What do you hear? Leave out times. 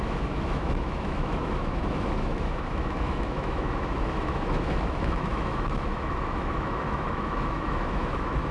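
Steady road noise of a car driving at freeway speed: tyre hum and wind hiss.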